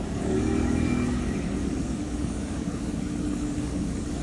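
Steady vehicle engine hum over a low rumble of traffic noise.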